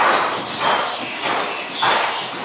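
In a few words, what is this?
horse hooves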